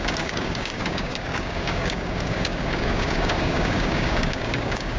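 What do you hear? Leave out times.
4x4 driving over a rough, stony dirt track, heard from inside the cab: a steady engine and tyre noise with knocks and rattles as the vehicle bumps over the rocks.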